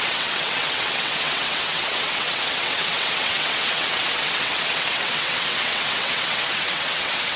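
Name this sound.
waterfall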